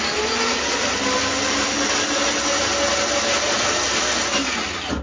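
Electric drive motors and plastic gearboxes of a ride-on toy Jeep spinning the raised rear wheels, a steady whine with gear noise. The pitch rises briefly at the start and drops about five seconds in as the motors are cut and the wheels spin down. The wheels run freely on a newly replaced rear axle.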